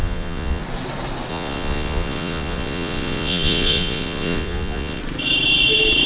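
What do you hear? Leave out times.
Road traffic passing: a steady rumble of cars and motorcycles.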